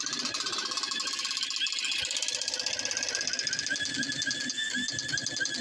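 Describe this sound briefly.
Commodore DPS 1101 daisy wheel printer running its self-test, its print hammer striking the daisy wheel in a rapid, continuous clatter as it prints lines of the character set.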